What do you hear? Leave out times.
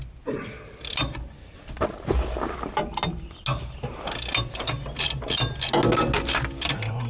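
Hand ratchet wrench clicking in irregular runs as a bolt on an engine-side bracket is worked by hand, with metal clinks of the socket and tool.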